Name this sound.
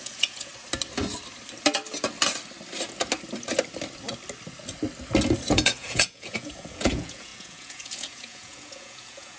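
sink washing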